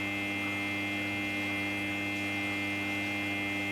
In an underground mine, a power plant alimenting two big pumps.
France, 22 November 2015